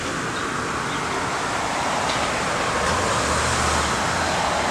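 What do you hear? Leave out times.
Road traffic noise.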